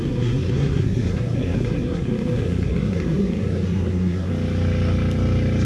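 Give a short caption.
Steady low drone of an engine running.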